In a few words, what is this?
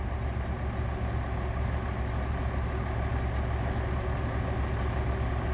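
tractor engine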